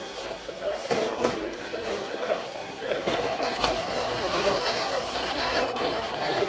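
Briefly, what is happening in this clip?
Indistinct background voices.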